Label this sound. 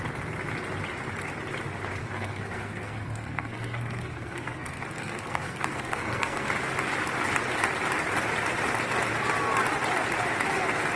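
crowd applause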